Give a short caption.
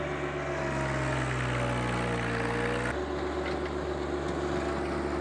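John Deere 1025R compact tractor's three-cylinder diesel engine running steadily at working throttle.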